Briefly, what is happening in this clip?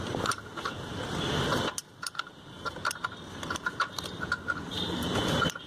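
Irregular metal clicks and clinks of a spanner on the camshaft pulley bolt of a Maruti 800 engine as the engine is turned over by hand, with scraping and handling noise in between. The engine is being rotated to bring cylinder 1 back to its timing mark for tappet adjustment.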